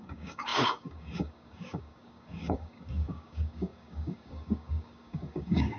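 Pastel being worked on gesso-coated watercolor paper fixed to an easel board: a longer scratchy stroke about half a second in, then short sharp ticks, over irregular low knocks from the board.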